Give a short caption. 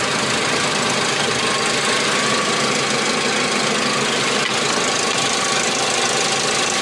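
Renault K4M 1.6-litre 16-valve petrol engine running steadily at idle, heard close up in the engine bay, with a steady whine above the engine sound.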